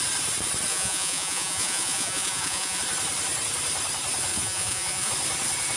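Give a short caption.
Mobile band sawmill running steadily, its single-cylinder diesel engine and band blade sawing mahogany, with a high hiss that swells and eases several times. A few short knocks come through as slabs are moved on the carriage.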